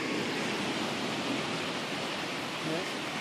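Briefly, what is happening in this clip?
Steady rush of sea surf breaking on a sandy beach, mixed with wind noise.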